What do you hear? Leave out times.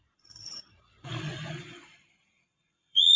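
Young oriental magpie-robin just beginning to sing.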